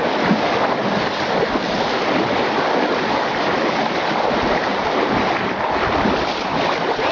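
Creek water rushing in a steady, even hiss.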